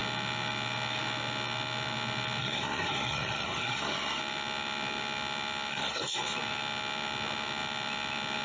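Steady electrical mains hum through the hall's sound system, with a lower part of the hum dropping out a little over three and a half seconds in and a brief faint sound about two-thirds of the way through.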